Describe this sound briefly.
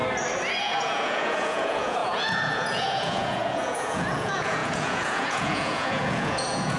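A basketball bouncing on a gym floor as children dribble during a game, ringing in a large hall over a steady background of voices.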